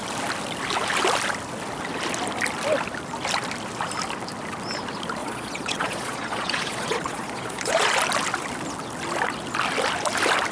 Waves crashing the shore - Rua da Cotovia, 1990 Sacavém, Portugal - Waves crashing the shore
Close miking of waves gently crashing onto the shore, near where rio Tracão meets rio Tejo (between Oriente and Sacavém, Lisboa). Recorded with a zoom H5 internal mics (XY stereo 90º).
Área Metropolitana de Lisboa, Portugal, May 2020